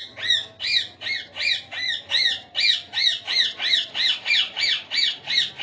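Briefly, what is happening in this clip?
Indian ringneck parakeet squawking.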